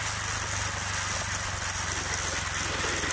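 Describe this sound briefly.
Urban street traffic, mostly motorcycles and scooters running past, with a steady engine hum.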